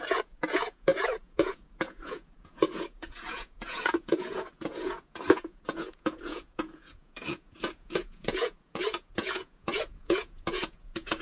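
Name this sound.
cookware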